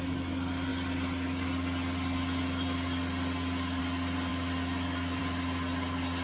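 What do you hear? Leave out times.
Flour-mill machinery running steadily: a constant, even hum with several held tones and no change in pace.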